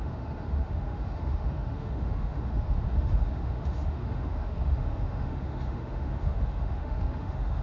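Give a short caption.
Car driving on the road: a steady low rumble of engine and tyre noise, with a few brief louder bumps.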